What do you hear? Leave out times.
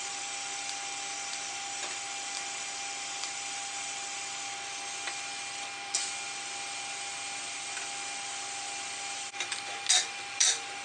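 TIG welding arc on thin sheet metal, heard as a steady hiss with a high whine that shifts a few times.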